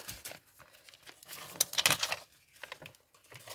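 Paper banknotes and clear plastic binder envelopes rustling and crinkling as they are handled, with a louder burst of crinkling about one and a half seconds in.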